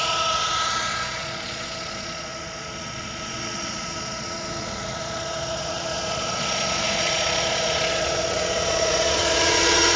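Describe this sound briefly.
Scale radio-controlled AS350 model helicopter in flight: a steady high whine over several steady tones.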